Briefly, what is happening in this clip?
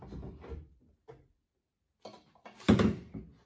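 A sectioned carbon-fiber BMW i8 quarter-panel piece being handled and fitted against the car's body: a series of knocks, bumps and scrapes.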